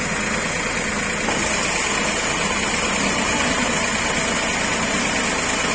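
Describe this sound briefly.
Falcon silage baling machine running steadily as it packs chopped maize silage.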